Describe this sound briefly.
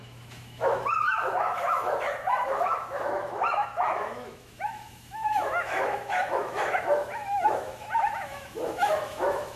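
German shepherd puppies barking and yipping: many short, high calls in quick succession, often overlapping.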